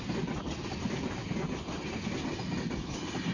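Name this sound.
passenger train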